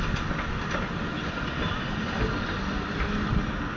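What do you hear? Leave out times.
Steady low rumble of city noise with many short knocks and clicks scattered through it.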